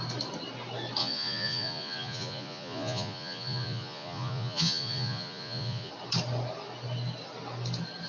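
Computer mouse clicks: scattered faint ones and two sharper clicks about five and six and a half seconds in, over a low hum that pulses about twice a second.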